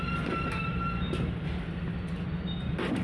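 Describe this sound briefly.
Packing tape being peeled and ripped off a cardboard box.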